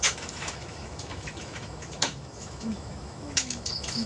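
A few sharp clicks or knocks, with a short run of high chirping like insects near the end.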